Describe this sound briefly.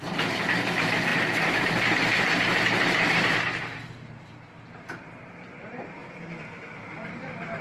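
Wire being worked at a semiautomatic chain-link fence machine: a series of sharp metallic clicks and clanks.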